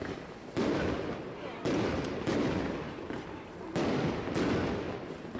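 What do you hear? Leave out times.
Fireworks display.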